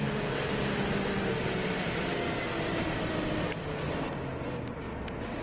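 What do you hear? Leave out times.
Cabin sound of a 1990 Gillig Phantom transit bus under way, its Cummins L-10 diesel driving through a Voith D863.3 automatic transmission. The engine note climbs steadily as the bus gathers speed.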